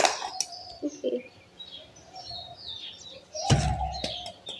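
Small plastic mixer-grinder jar being handled: sharp clicks near the start as it is opened, and a louder knock about three and a half seconds in. Birds chirp throughout.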